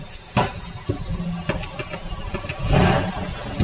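Small clicks and taps of rubber loom bands being stretched onto and pulled over clear plastic loom pegs by hand, with a sharper tap about half a second in and a louder rustle of handling around three seconds in.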